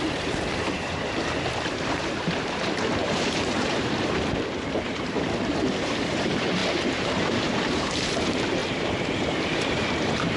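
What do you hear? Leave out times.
Wind buffeting the microphone over the wash of choppy sea around a small boat, with occasional splashes and knocks of water against the hull.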